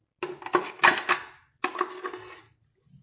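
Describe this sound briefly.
Kitchenware clattering on a stainless-steel sink counter as dishes, utensils and a plastic blender jar are handled. The clatter comes in two spells.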